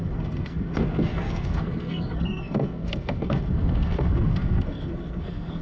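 Irregular sharp knocks and clanks as a pole-mounted sonar transducer is handled and fitted into its mount on an aluminium boat's bow, the loudest about a half and two and a half seconds in, over a steady low hum. A faint, rapidly repeated high beep starts about four and a half seconds in.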